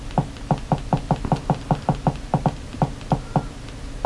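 Buttons on an Amazon Fire TV Stick remote clicking as they are pressed over and over to scroll down a menu list: a quick, uneven run of about twenty short clicks, several a second.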